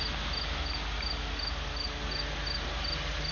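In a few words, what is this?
cricket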